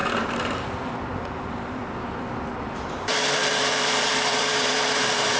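Low steady background noise, then about three seconds in a sudden jump to the loud, steady rush of air from a DuroVac DVP industrial vacuum system running, with a steady hum under it.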